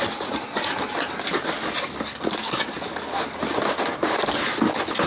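Cardboard box being opened by hand: flaps pulled and folded back, giving scraping and rustling with a string of light clicks and taps, and a sharper tap about four and a half seconds in.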